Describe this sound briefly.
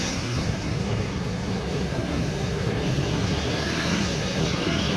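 Steady city traffic on a rain-wet road: car and motorbike engines running.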